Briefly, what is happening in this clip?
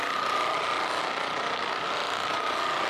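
Handheld percussion massage gun running steadily on the back muscles.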